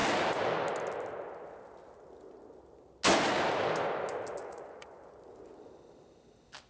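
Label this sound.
rifle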